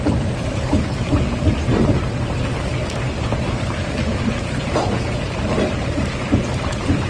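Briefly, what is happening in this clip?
Batter-coated chicken thigh pieces deep-frying in a large wok of hot oil: a dense, steady sizzle with crackles and scattered pops. A steady low hum runs underneath.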